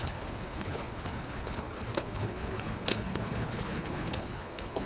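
Irregular footsteps scuffing on cobblestones, short sharp crunches every second or so, over a steady low background hum.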